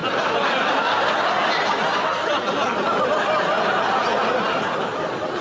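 Studio audience laughing continuously, a dense crowd of chuckles and laughs that eases slightly near the end.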